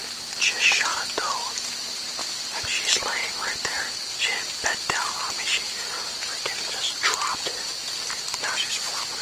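A person whispering in short phrases throughout, over a steady high-pitched hum.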